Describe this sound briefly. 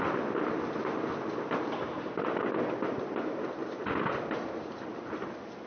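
Fireworks display.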